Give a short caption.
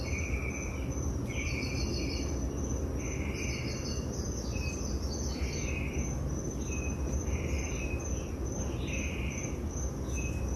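Night insects calling.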